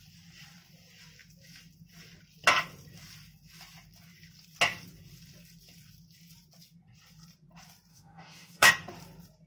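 Hands kneading semolina dough in a large brass bowl: soft, continual rubbing and scraping of dough against the metal. Three sharp clanks of something knocking the bowl come about two and a half, four and a half and eight and a half seconds in.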